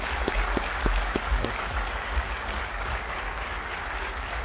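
Audience applauding: a few sharp, close claps stand out in the first second and a half, then the clapping carries on as an even, steady applause.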